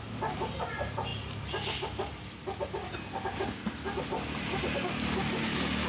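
Chickens clucking: a run of short, quick clucks, several a second, that fades out near the end, over a steady low hum.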